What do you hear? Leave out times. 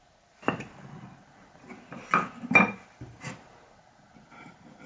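Wooden workpieces and hand tools handled on a workshop bench: scattered knocks, clatter and rubbing of wood on wood and on a metal table.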